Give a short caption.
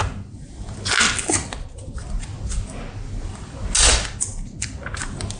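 Strips of blue masking tape being torn off and pressed onto an acrylic panel: a run of short, irregular rips and crackles, with a few louder tears standing out.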